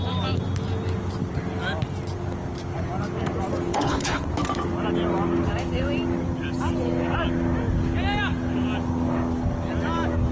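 Outdoor soccer-match ambience: scattered distant shouts from players and the sideline, and a few sharp knocks about three and a half seconds in. A steady machine hum grows louder from about halfway through.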